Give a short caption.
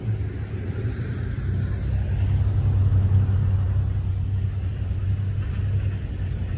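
Steady low rumble of a heavy engine-driven vehicle, with a deep hum that swells and eases a few times.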